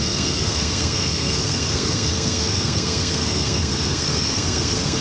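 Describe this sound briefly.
Printing-house machinery running with a dense, steady mechanical noise at an unchanging level.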